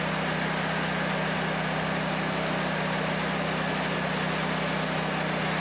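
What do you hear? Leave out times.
Toro GrandStand stand-on mower engine running steadily at constant speed, heard close up from the mower itself.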